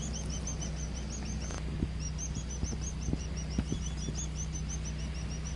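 A bird calling in fast runs of short, high chirps, about six a second, with a brief pause about one and a half seconds in, over a steady low background hum.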